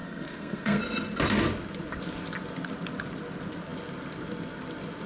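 Two clattering knocks of metal kitchenware, one about a second in and a louder one half a second later, each ringing briefly.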